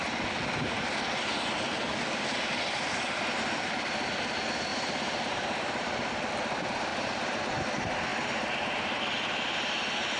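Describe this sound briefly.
Embraer EMB-505 Phenom 300 business jet taxiing past.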